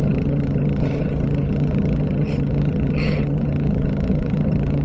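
Steady low rumble of a car's engine running, heard from inside the cabin.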